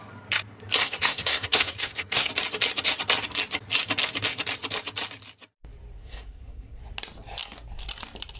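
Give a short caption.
Hands squeezing and pressing slime, making sticky popping and crackling sounds.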